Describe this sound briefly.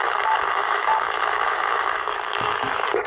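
Radio receiver hiss and static from a Yaesu transceiver's speaker tuned to 27.555 MHz upper sideband.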